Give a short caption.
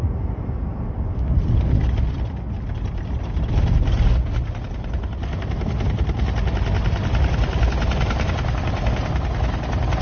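Ford pickup cab at about 60 mph on the freeway: a steady deep road and engine rumble with a hiss of wind and tyre noise over it.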